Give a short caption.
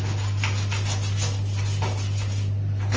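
An old toothbrush scrubbing around the burner caps of a gas hob: a steady run of short, quick brushing strokes. A low steady hum runs underneath.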